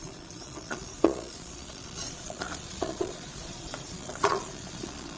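Light taps and scrapes of a wooden spatula in a pan of hot ghee as fried cashews are scooped out: about half a dozen short knocks, the sharpest a little over a second in.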